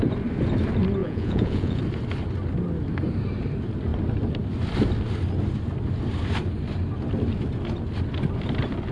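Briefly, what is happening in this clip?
Inside a moving bus: steady engine and road rumble as it drives along an unpaved street, with a few knocks and rattles.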